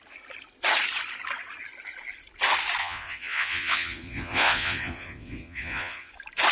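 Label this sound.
water splash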